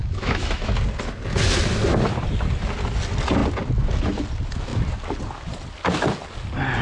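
Black plastic garbage bags rustling as they are handled inside plastic wheelie bins, over a steady rumble of wind on the microphone. Two sharp knocks against the bins near the end.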